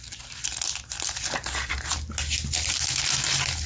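Foil wrapper of a trading card pack crinkling and tearing as it is peeled open, a run of small irregular crackles that grow louder after about a second and a half.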